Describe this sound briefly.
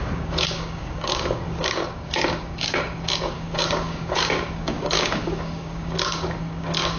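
Hand ratchet clicking in repeated strokes as bolts are run down.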